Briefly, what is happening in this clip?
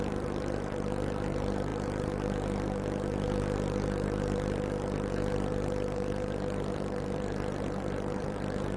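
A boat's engine running steadily at constant speed: an even drone with a steady hum over it.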